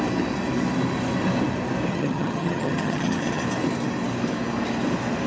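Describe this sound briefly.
Freight cars of a passing manifest train (covered hoppers, gondolas and tank cars) rolling by close at hand: a loud, steady rumble of steel wheels on rail, with frequent clicks as the wheels cross rail joints.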